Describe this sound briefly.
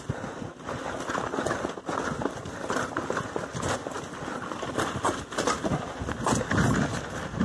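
Lowered bicycle ridden over a rough, rooty dirt trail: a steady run of irregular rattles and clicks from the bike.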